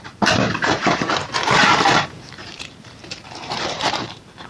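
Packaging being handled: a sharp tap as the cardboard box insert is lifted out, then rustling and crinkling as the micro USB cable in its plastic bag is taken out.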